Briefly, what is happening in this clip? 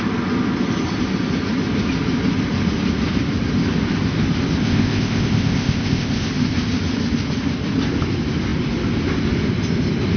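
Freight train wagons rolling past close by: a steady, loud rumble of steel wheels on rail.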